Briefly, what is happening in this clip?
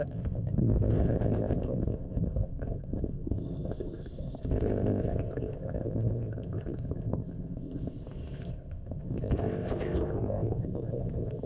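A diver's scuba breathing heard underwater.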